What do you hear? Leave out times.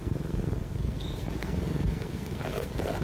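Silver tabby cat purring as its back is stroked: a faint, continuous low rumble.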